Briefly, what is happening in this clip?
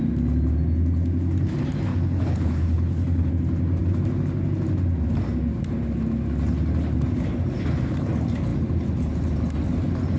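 Bus running on the road.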